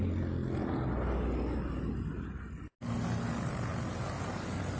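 Honda GX four-stroke brush cutter engine running steadily while its nylon line cuts grass along a concrete curb. The sound cuts out for a moment about three seconds in, then resumes with more hiss from the line.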